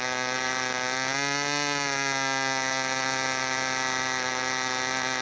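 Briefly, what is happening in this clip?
Super Tigre glow-plug model airplane engine running on a test stand with a high, buzzing note.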